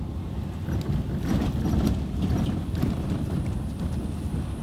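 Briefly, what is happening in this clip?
Car engine and road noise heard from inside the cabin while driving slowly on a rough, narrow road, a steady low rumble with a few knocks.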